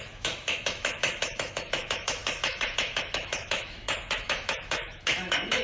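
Large kitchen knife chopping rapidly through a bundle of long hair, the blade knocking on a ceramic tile floor about four or five times a second, the knocks getting louder near the end.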